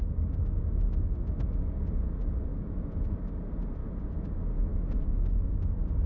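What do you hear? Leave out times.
Sendai Subway Tozai Line train moving along the platform: a steady electric whine over the rumble of the running train.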